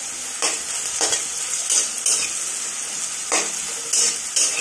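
Metal spatula scraping and knocking against a kadai about seven times while stirring potato and bitter gourd pieces frying in oil, over a faint sizzle.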